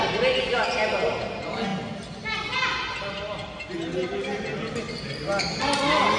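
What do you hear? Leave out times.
Badminton rackets hitting a shuttlecock in rallies.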